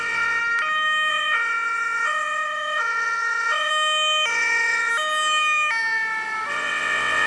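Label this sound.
siren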